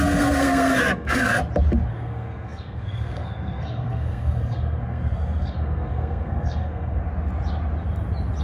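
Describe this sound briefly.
Cordless drill driving a screw through a metal bracket into plywood.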